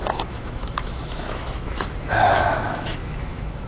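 Cardboard packaging being worked open: a few sharp clicks and taps as the box lid and seal are picked at with a small tool, with a louder half-second scratchy rustle a little past two seconds in.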